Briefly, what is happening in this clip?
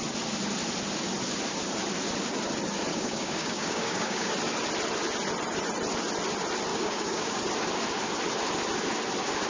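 A seed destoner running with a steady, loud rush of air and seed across its vibrating screen deck, and a faint low hum underneath.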